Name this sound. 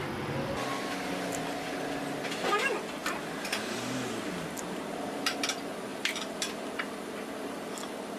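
ambient noise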